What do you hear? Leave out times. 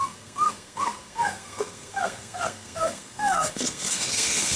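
Two-week-old puppy whimpering.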